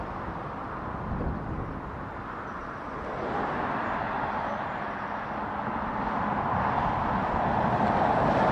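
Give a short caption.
Traffic on a dual carriageway: cars, vans and lorries passing, their tyre and engine noise swelling and fading as each goes by.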